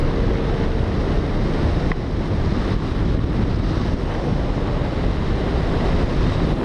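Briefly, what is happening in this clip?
Steady, loud wind rushing and buffeting over the microphone in flight under a tandem paraglider.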